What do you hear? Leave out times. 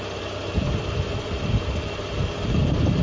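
A vehicle engine idling steadily.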